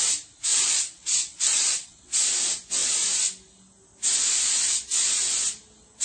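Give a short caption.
Compressed-air paint spray gun hissing in many short bursts as the trigger is pulled and released.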